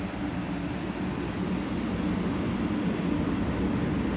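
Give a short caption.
JR West 500 series Shinkansen train pulling out along the platform: a steady running noise swells as the cars move past, with a faint whine rising in pitch as it gathers speed.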